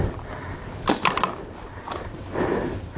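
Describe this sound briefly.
Paintball fire in the woods.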